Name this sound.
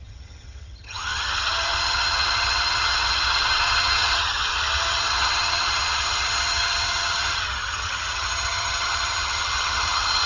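paint sprayer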